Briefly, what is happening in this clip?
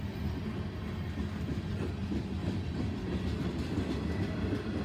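Freight train rolling past at close range: the steady rumble of its cars' wheels running over the rails.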